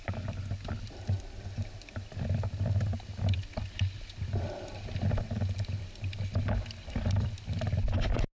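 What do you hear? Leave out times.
Water sloshing and moving around an underwater action camera just below the surface: uneven muffled low rumbles with scattered sharp clicks and knocks.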